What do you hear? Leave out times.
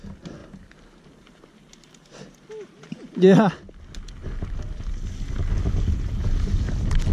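Wind rushing over an action camera's microphone, mixed with tyres rolling on dirt, as a full-suspension mountain bike descends singletrack.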